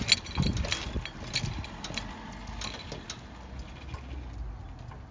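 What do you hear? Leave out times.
A run of irregular sharp clinks and clatters, like broken glass knocking together.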